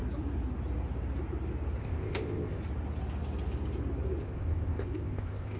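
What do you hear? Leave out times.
Domestic pigeons cooing repeatedly, over a steady low rumble.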